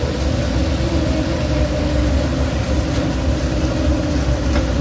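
Kitchen range hood fan running with a steady hum.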